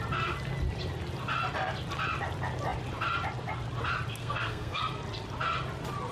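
Domestic waterfowl calling over and over, short calls about twice a second, over a steady low hum.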